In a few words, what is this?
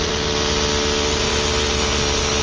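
hammer drill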